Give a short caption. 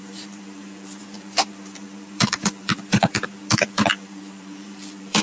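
Computer keyboard keystrokes clicking in short runs of typing with pauses between, over a faint steady hum.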